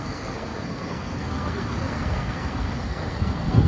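Busy town-square street ambience: passers-by talking and a low rumble of traffic, with a brief louder low rumble near the end.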